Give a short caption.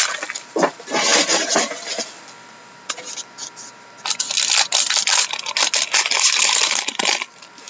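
Crinkling and tearing of packaging.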